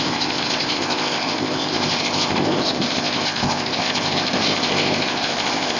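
An engine idling steadily with a rough, rapidly pulsing beat.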